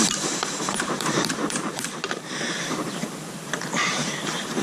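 Farrier's hammer striking the nails of a mule's new shoe to clinch them over against the hoof wall: about six sharp metal taps in the first two seconds, then a couple of fainter ones.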